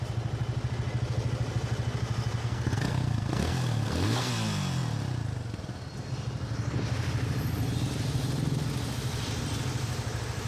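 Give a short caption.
Yamaha FZ25's 249 cc single-cylinder engine idling through its stock muffler.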